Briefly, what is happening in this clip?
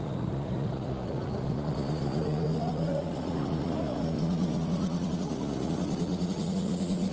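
Pulling tractors' engines running at full power under load as they drag a weight-transfer sled.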